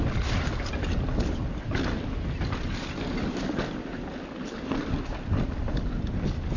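Mountain bike riding fast over a rocky dirt trail: wind buffeting the microphone with a steady rumble of tyres on the ground, and frequent clicks and rattles from the bike hitting rocks and bumps.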